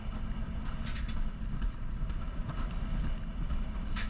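Mountain coaster cart running fast down its steel rail track: a steady heavy rumble with wind rushing over the microphone, broken by a few short sharp rattles about a second in and a louder one near the end.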